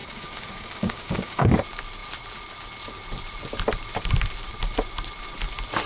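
Rustling and handling noise from a hand-held camera moving about inside a tent, with scattered small clicks and one loud thump about one and a half seconds in.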